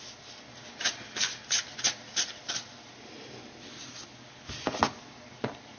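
Tarot cards being shuffled by hand, faint: a quick run of about six soft snaps of the cards, then a few more a couple of seconds later.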